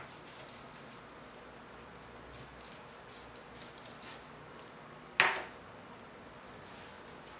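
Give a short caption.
A ceramic knife slicing raw beef on a wooden cutting board.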